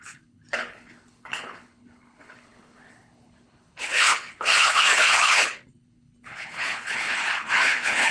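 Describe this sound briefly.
Mason's hand trowel scraping and smoothing wet concrete in repeated short strokes.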